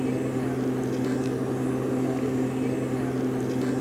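Backpack motorized mist blower's small two-stroke engine running steadily, blowing insecticide spray out through its extension tube.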